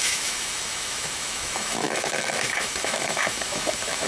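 Fingers handling and picking at a cardboard trading-card box, trying to get it open: faint scattered clicks and scratches starting about two seconds in.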